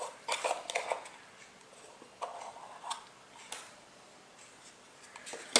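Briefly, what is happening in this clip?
Small cardboard boxes and a paper card being handled on a table: scattered light taps, clicks and rustles as a box lid comes off and its contents are lifted out.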